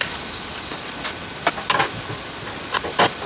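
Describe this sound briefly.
Screwdriver backing out the metal mounting screws that hold a motherboard to the PC case's standoffs: faint, irregular clicks of the driver and screws, about half a dozen sharper ticks scattered through.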